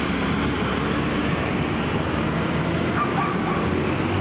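Street traffic on a rain-wet road: mototaxi and car engines running under a steady hiss of tyres and rain, with the engine hum strengthening near the end.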